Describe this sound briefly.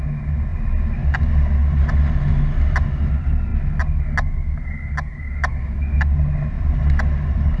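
Wind buffeting the microphone of a paraglider's follow-cam in flight: a loud, steady low rumble, with scattered faint ticks.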